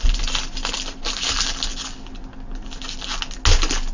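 Plastic wrappers of trading card packs crinkling as they are handled, with one sharp knock near the end.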